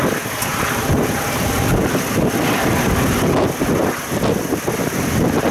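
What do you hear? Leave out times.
Diesel freight train passing with wind buffeting the microphone.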